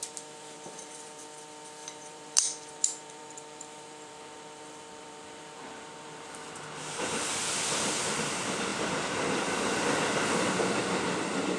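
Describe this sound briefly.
Thin aluminium plates clicking and clinking as they are handled and set down on a wooden workbench while being stuck together with double-sided tape, over a steady low hum.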